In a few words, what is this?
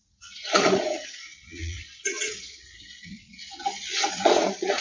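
stirring pan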